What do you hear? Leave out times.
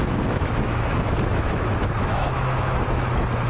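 BMW M2 Competition's twin-turbo straight-six exhaust under acceleration, heard close to the tailpipes over heavy road noise.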